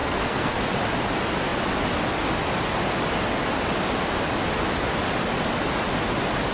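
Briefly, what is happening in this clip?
Steady rain falling on a pond: an even, unbroken hiss in which no single drops stand out.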